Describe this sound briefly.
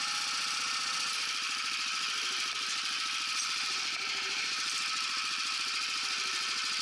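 Small single-cylinder petrol engine of a walk-behind cultivator running steadily as it warms up.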